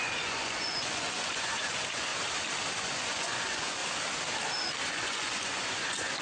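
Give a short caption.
Outdoor ambience.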